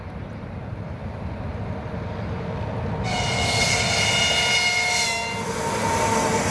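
EP1 six-axle AC electric locomotive hauling a passenger train: a rumble growing louder as it approaches, then a horn blast of about two seconds starting about three seconds in as the locomotive draws level. The rumble of the passing passenger cars follows.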